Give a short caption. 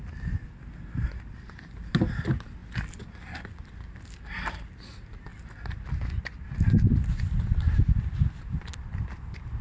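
Quick, light footsteps of a boxer's trainers tapping through an agility ladder on a rubber running track, as scattered short taps.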